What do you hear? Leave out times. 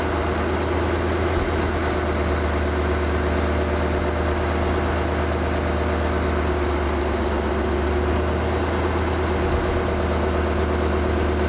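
Detroit Diesel 12V92TA twin-turbo V12 diesel cold-starting with no glow plugs or cold-start aid.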